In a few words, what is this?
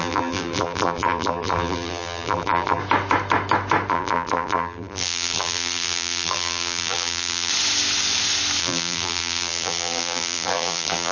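chopping and frying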